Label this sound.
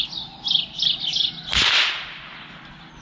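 rifle shot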